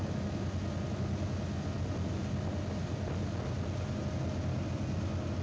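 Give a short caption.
Motorboat engine running steadily at cruising speed, a constant low drone over the rush of churning water from the wake.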